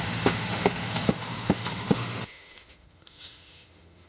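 Concrete pump's engine running steadily while pumping concrete, with five sharp knocks in an even rhythm about two and a half a second over it. The engine sound cuts off suddenly about two and a half seconds in, leaving only faint outdoor background.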